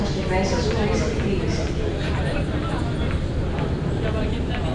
Athens International Airport - bag pick up hall
(binaural) travelers waiting for their bags and heading towards the exit at the aiport in Athens. (sony d50 +luhd PM-01)
Spata Artemida, Greece, 5 November, 14:35